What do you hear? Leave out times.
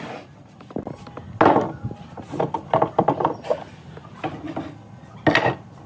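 Pine boards and steel pipe clamps being laid down on a wooden workbench: a run of irregular wooden knocks and metallic clanks, with short pauses between them.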